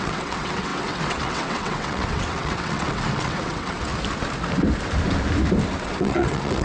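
Rain falling steadily on a sailboat, heard from inside the cabin as an even hiss. Three or four loud, dull thumps come between about four and a half and six seconds in.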